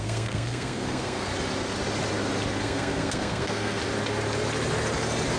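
An off-road 4x4 vehicle's engine running steadily at low revs, with a few light clicks over it.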